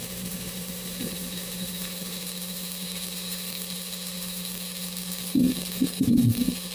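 Steady low electrical mains hum on the lecture recording's sound system, with a faint high whine over it. About five to six seconds in, a few short, muffled low thuds.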